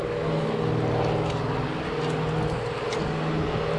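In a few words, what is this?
engine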